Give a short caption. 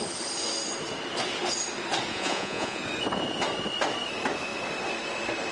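R160A-1 subway train with Alstom ONIX propulsion pulling into an elevated station and braking to a stop: high wheel squeal on the rails early on, a run of clicks over the rail joints.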